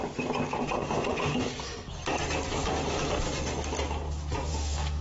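A quick run of light clicks and ticks from a spinning reel and rod being handled while fishing line is wound on. About two seconds in there is a sharp tick, then a faint steady low hum sets in.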